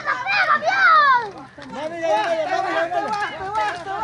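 Children and onlookers shouting and calling out, several voices overlapping, urging on the donkey riders, with one loud falling shout about a second in.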